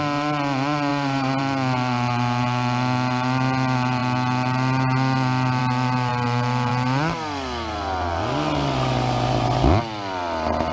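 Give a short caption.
Old two-stroke chainsaw held at full throttle while bucking rounds off a log.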